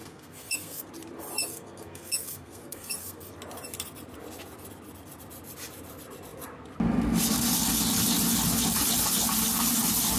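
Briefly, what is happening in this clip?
A few sharp clicks.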